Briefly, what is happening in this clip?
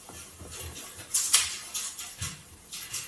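Handling noises: scattered small clicks, knocks and light clinks, as of a plate being picked up and carried.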